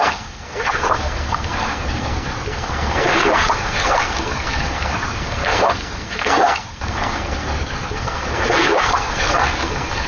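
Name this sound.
water splashing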